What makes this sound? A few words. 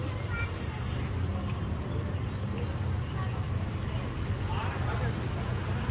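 traffic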